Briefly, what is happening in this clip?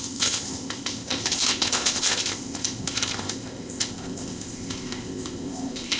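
Scattered light clicks and rustles of spice containers being handled while seasonings are added to the chicken-and-egg mixture.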